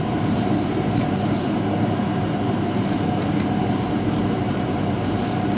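Steady low hum in a small room, with a few faint soft ticks of trading cards being slid off a stack in the hand.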